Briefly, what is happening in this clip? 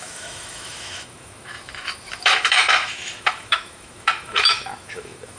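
Metal clattering and knocking as the cast aluminium body of a Weber 40 DCOE carburettor and loose metal parts are handled and set down on a board: a run of sharp clicks and knocks.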